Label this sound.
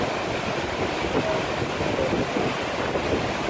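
waterfall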